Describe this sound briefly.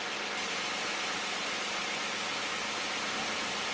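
Toyota 2GR-FE 3.5-litre V6 of a 2010 Camry idling steadily, still warming up about a minute and a half after a cold start, heard close to the engine with the hood open. It is a high-mileage engine at 152,000 miles.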